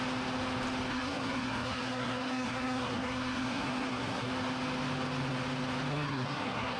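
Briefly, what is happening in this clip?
Vacuum running steadily with a constant hum, drawing air through a hose whose nozzle is set at the entrance of a baldfaced hornet nest to suck up returning hornets.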